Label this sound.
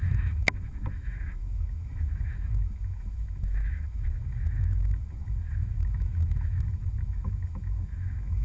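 boat engine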